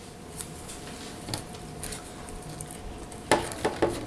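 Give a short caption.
Fingers pressing and smoothing masking tape onto a wooden guitar top.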